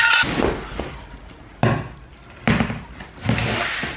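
A large cardboard box being handled: a clatter at the start, then three sharp knocks a little under a second apart, the last followed by cardboard scraping.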